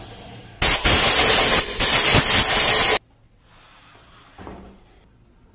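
A loud, steady hiss starts about half a second in and cuts off abruptly a little over two seconds later. Before it, the wood lathe runs faintly; after it comes a single soft knock.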